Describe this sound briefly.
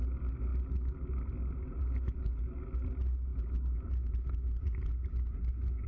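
Mountain bike riding fast over a dirt trail, heard through a GoPro Hero3 camera: a steady heavy wind and road rumble with a constant patter of small knocks and rattles from the bumps.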